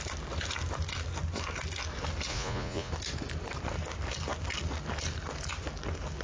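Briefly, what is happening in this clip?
Close-up eating sounds of a person biting and chewing a roasted chicken wing: a dense, irregular run of small wet clicks and crunches.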